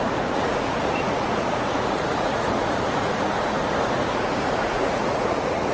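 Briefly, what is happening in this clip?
Steady rush of a fast mountain creek running over rocks and riffles.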